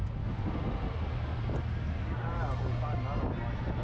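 Golf cart driving along with a steady low hum under the ride. Voices are heard from about two seconds in.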